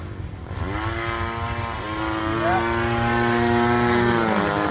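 Engine of a Stinson Reliant airplane droning in flight overhead. The pitch dips and climbs back about half a second in, holds steady, then slides down near the end, and it grows louder in the second half.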